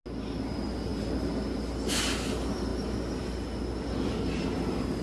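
Steady workshop machine noise cutting in abruptly: a low rumble with a thin, steady high whine, and a brief hiss about two seconds in.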